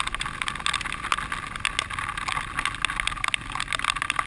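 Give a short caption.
Dirt bike ridden over a rough, muddy trail, heard from a camera worn by the rider: steady engine and wind noise thick with constant rattling knocks from the bumpy ground.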